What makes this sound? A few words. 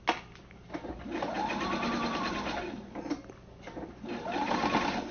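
sewing machine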